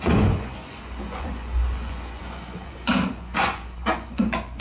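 Flip-top tool cabinet being flipped back over and latched: a loud wooden clunk just after the start, then a run of knocks and clicks from about three seconds in.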